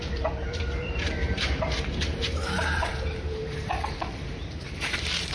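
Rooster clucking in short calls, a few at a time, over a steady low rumble.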